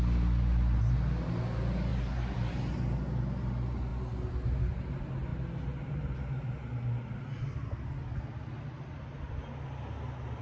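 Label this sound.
car engine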